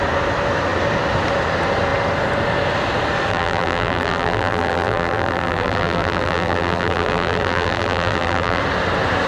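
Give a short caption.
Steady, loud mechanical rumble and hiss with no pauses, the kind of noise heavy machinery or traffic makes across open water.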